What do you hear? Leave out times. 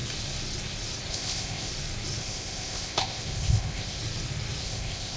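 Steady background hiss with a low hum.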